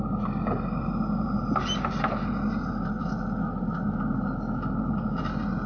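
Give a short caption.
Manitou MBL 745HTS backhoe loader's diesel engine running steadily under digging load, with a few sharp knocks and scrapes as the backhoe bucket works into dry soil.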